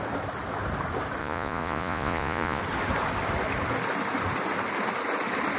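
Steady rush of water running down the water slides, with gusts of wind buffeting the microphone that ease off for a moment near the end.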